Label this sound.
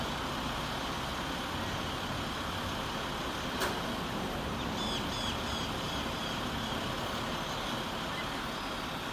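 truck engine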